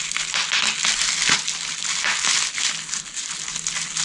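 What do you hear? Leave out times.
Packing material being handled.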